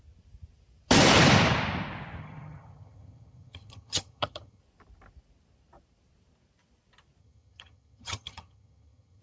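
A single rifle shot from a Savage bolt-action .243 Winchester, firing a 70-grain Sierra MatchKing ladder-test load over Varget, about a second in; its report echoes away over about two seconds. Later come a few sharp metallic clicks as the bolt is worked, with a second cluster of clicks near the end.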